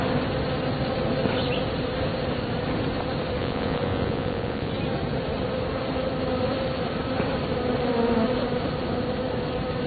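Many Tetragonula stingless bees buzzing together as a raiding colony attacks the hive entrance. The result is a steady, slightly wavering hum.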